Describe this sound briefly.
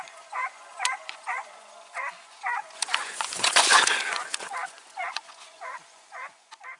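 Hunting hounds baying on the trail of a hare.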